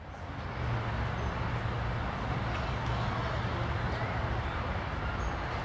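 Steady outdoor background noise dominated by a low rumble, swelling up over the first second and then holding steady.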